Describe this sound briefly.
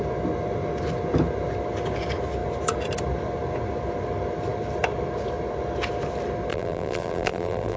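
Scattered small metallic clicks of an Allen key tightening a scooter's brake caliper mount bolts, over a faint steady whine.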